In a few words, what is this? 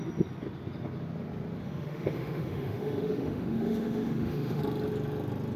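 traffic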